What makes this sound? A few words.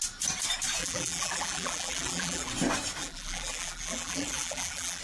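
stirring spoon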